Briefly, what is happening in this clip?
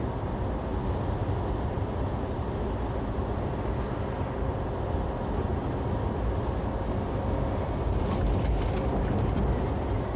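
Semi-truck cab interior while driving: a steady diesel engine drone with road and tyre noise.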